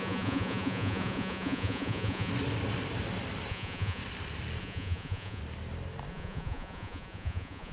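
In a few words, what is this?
freight train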